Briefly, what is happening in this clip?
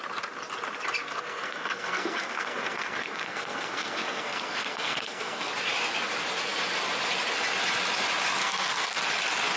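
Model railway trains running on the track: a steady rolling clatter of small wheels on rails and points, with motor hum.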